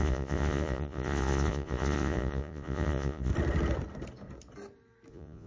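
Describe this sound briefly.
Quilting machine stitching through the layers of a quilt.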